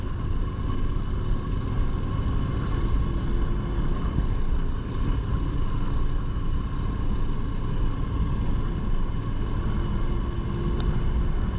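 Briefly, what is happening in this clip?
Yamaha Ténéré 700 adventure motorcycle's parallel-twin engine running steadily under way on a dirt track, with tyre and wind rush.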